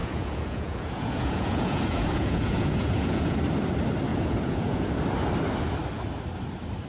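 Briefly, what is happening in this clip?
Ocean surf breaking and washing over shoreline rocks.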